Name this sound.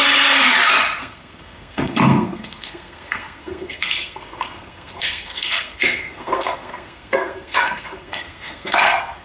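stroller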